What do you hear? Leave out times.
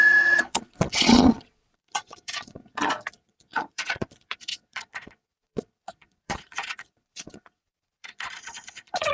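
Metal lathe running with a steady high whine while a parting tool cuts through solid stainless steel rod.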